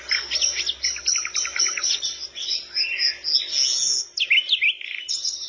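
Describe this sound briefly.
Caged brown-chested jungle flycatcher (sikatan londo) singing continuously in varied, rapid chattering phrases and trills.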